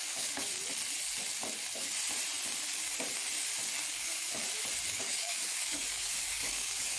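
Spices and chopped green chillies sizzling in hot oil in a non-stick frying pan, a steady hiss, with a spatula stirring and scraping through them in a few short strokes. This is the masala being fried for a potato stuffing.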